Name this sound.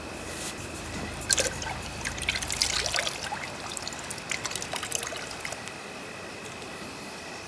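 liquid trickling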